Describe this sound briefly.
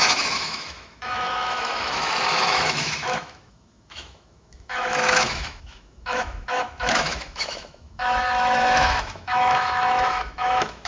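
Small electric motor and gearbox of a WPL D12 RC truck whining in repeated bursts, starting and stopping as the throttle is applied and released.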